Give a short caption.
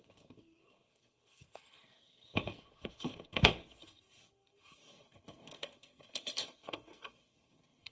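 Hard thunks and knocks of a heavy stone slab and a glass plate being set down on a workbench.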